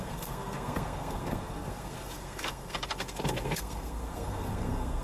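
A manual car's engine idles as a low hum inside the cabin, while the controls make scattered small clicks and knocks, with a quick cluster of clicks past the middle: the driver is working the clutch pedal, gear stick and handbrake to get ready to pull away. The engine hum grows louder near the end.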